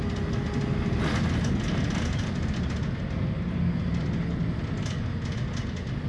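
Steady low rumble of a moving vehicle heard from inside its cabin, with scattered light rattles and clicks.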